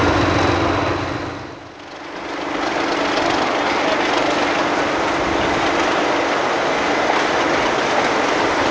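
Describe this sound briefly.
British Rail diesel locomotive running with a steady engine hum.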